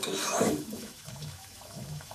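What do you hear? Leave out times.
A spatula scraping and stirring diced carrot, tomato and chilli around a black iron kadhai, over a light sizzle of frying vegetables.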